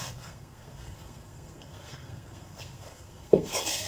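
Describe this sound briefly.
Wooden spoon stirring thick crêpe batter in a bowl: soft scraping and rubbing, broken by several sharp knocks of the spoon against the bowl at irregular intervals.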